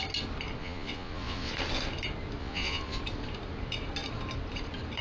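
Light, irregular metallic clicks and clinks of steel spokes knocking against each other and against the hub motor's flange as they are threaded through and laced into the wheel.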